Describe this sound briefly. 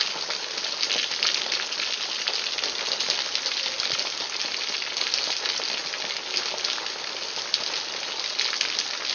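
Water pouring from a split-bamboo spout onto a person's head and shoulders and spattering on the body and the ground: a steady hiss full of small splashes.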